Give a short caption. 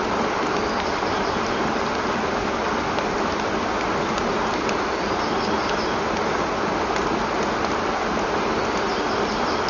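A steady rushing hiss.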